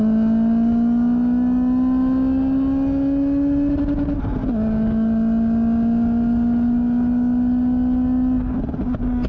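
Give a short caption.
Honda Civic Type R FN2's K20 four-cylinder exhaust under hard acceleration.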